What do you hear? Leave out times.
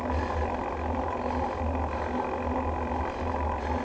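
Steady low rumble of wind on a GoPro's microphone and bicycle tyres rolling on cracked asphalt while riding along.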